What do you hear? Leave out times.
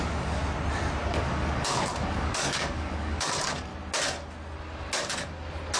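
A steel pry bar forced against the lock of an Xpanda steel security gate.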